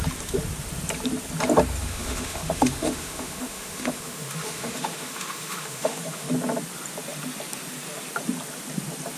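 Water lapping and light irregular knocks against a small wooden outrigger boat's hull, with a low rumble that fades out about four seconds in.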